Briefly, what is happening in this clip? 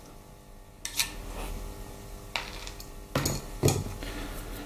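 Screwdriver and pick levering a steel circlip off a shaft: light metallic scraping with a handful of sharp clicks spread through.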